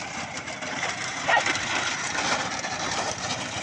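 Motorcycle engines running as the bikes ride along close behind a bullock cart, with a short, louder pitched burst about one and a half seconds in.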